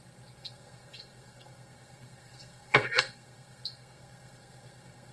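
Small plastic clicks as a SIM card is pushed into its slot in an LG K120 cellphone: a pair of sharp clicks close together about three seconds in, with a few faint ticks of fingers handling the phone's plastic frame around them.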